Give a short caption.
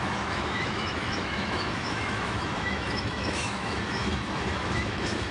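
Tank cars of a long freight train rolling past: a steady rumble of steel wheels on rail.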